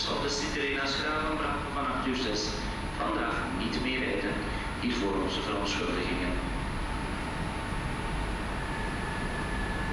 Brussels, Gare Centrale Greve Strike
Brussels, Gare Centrale Greve / Strike.
Brussels, Belgium